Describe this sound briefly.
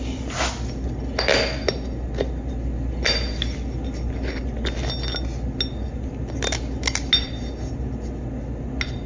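Scattered metallic clinks and taps of a ratchet, socket and bolts against metal as a new engine mount is fitted, over a faint steady low hum.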